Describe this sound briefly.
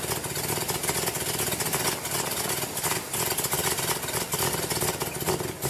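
Mazda RX-7 FD's 13B twin-turbo rotary engine running steadily through its exhaust.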